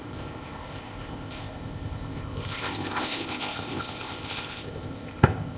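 Soaked chickpeas and their water pouring in a rush from a plastic drum into a large steel cooking pot, swelling louder about three seconds in. A few sharp knocks near the end.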